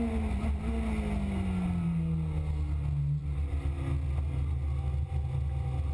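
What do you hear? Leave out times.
Kawasaki ZX-7R inline-four engine heard from onboard under hard acceleration.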